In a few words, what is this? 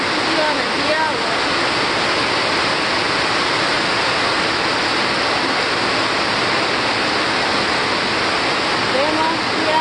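rain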